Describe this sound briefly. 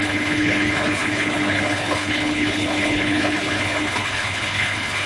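Luxor WM 1042 front-loading washing machine early in its cotton wash.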